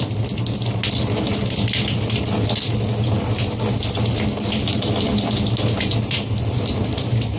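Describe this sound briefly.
Water running from a bathtub tap and splashing off a small board held in the stream into the tub.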